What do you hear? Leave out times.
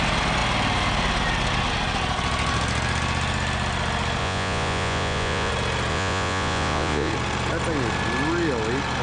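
Briggs & Stratton Vanguard V-twin engine running through a box muffler, smooth and quiet.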